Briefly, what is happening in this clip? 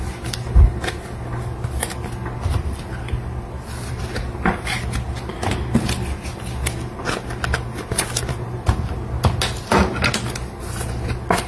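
Trading cards being handled and sorted on a table: scattered light clicks and rustles at irregular intervals, over a low steady hum.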